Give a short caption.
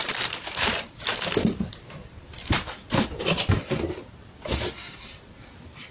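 Packaging crinkling and rustling as the contents are lifted out of a cardboard box.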